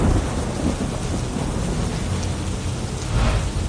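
Heavy rain falling steadily with low rumbling thunder, the rumble swelling louder about three and a half seconds in.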